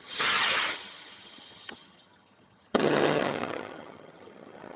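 Phönix Feuerwerk wish rocket launching with a short whoosh about half a second in, then a loud bang about three seconds in as it bursts, rolling away with echo.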